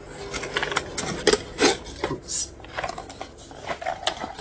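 Hands handling cardboard and card: a card sheet rubbing and scraping against the sides of a cardboard box as it is worked loose and lifted out, with several short scrapes and taps.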